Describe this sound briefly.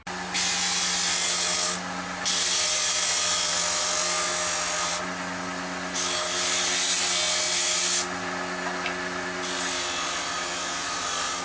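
A hand file rasping across a wooden dagger handle held in a vise, first in quick continuous strokes.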